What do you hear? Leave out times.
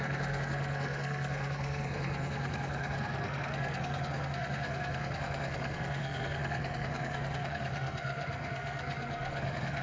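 MC 450 computerized embroidery machine stitching at steady speed: an even, rapid needle clatter over the motor's hum.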